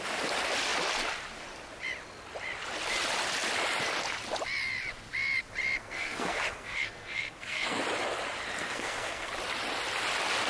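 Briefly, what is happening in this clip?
Baltic Sea waves washing onto a beach.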